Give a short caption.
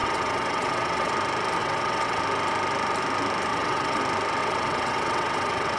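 Film projector running: a steady mechanical whirr with hiss that does not change.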